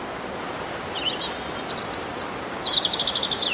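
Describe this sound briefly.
Several small songbirds chirping and trilling, in short scattered calls over a faint steady hiss.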